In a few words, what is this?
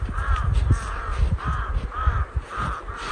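crow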